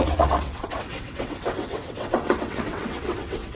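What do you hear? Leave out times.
Peel-and-stick door decal being smoothed onto a door with a plastic smoothing tool and hands, heard as scratchy rubbing and scraping in many short strokes.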